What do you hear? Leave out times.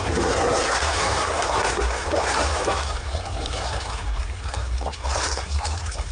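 Lake water splashing and lapping as a swimmer paddles along on an inflatable float, with wind on the microphone and a few small splashes and knocks.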